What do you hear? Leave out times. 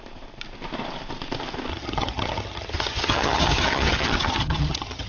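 Specialized Demo 8 downhill mountain bike ridden hard down a rocky trail: tyres crunching and sliding over loose stones and rock, with clattering and clicking of gravel.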